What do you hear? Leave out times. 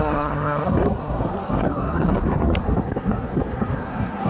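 Two-stroke 100cc speedway flat kart engines running hard as the karts race, their note rising and falling.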